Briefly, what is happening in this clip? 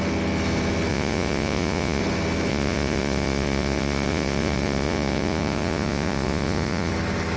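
Small aircraft engine running steadily in flight, heard from on board as a loud, even drone of many low tones.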